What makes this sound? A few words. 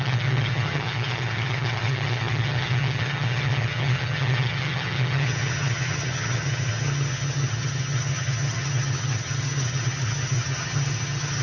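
metal lathe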